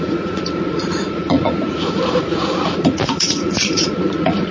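Aluminium soda can being handled and opened by its pull-tab: a click about one and a half seconds in, then a sharp crack about three seconds in followed by a quick run of small clicks.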